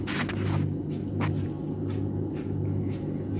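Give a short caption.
Wooden spatula working a thick orange-peel paste in a glass bowl: faint scattered scrapes and soft squishy clicks over a steady low hum.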